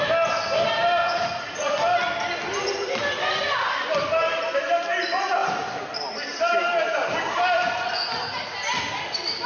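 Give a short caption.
Indoor basketball game sound in a large, echoing gym: voices calling out across the court, a ball bouncing on the hardwood floor, and shoes squeaking as players run.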